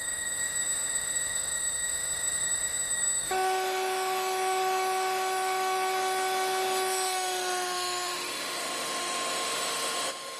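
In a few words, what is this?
jointer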